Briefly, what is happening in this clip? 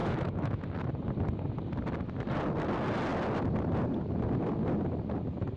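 Wind rushing over the microphone of a handheld camera on a moving motor scooter.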